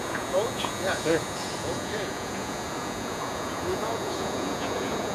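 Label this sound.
voices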